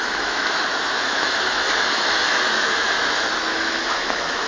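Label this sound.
rain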